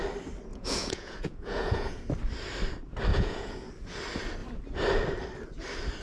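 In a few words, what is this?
breathing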